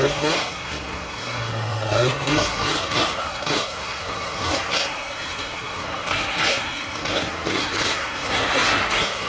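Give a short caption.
Snowmobile engine revving up and down over and over as the sled is ridden through deep snow.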